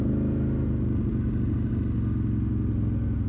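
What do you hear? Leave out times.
ATV engine running as the quad is ridden along a dirt trail.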